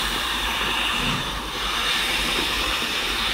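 Aerosol whipped-cream can hissing steadily as cream is sprayed from its nozzle, starting a moment in; faint.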